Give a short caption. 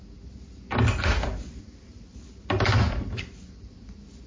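Hard plastic and metal clicks and knocks of a smart door lock being assembled by hand: parts pressed into place and the battery compartment fitted and closed.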